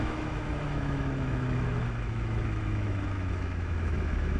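BMW S1000RR inline-four engine through an Akrapovic full-system exhaust, its note falling steadily in pitch as the bike slows down.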